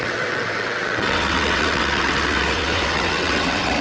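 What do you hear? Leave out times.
Dyson Ball Animal 2 upright vacuum cleaner running steadily.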